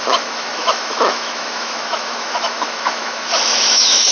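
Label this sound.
duck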